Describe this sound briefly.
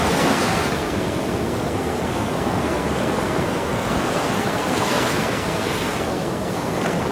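Small waves washing onto a sandy beach.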